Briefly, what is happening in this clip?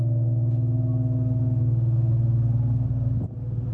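Large bossed gong ringing after a strike with a padded mallet.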